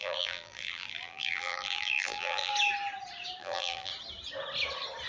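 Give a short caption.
Small birds chirping and twittering almost without pause.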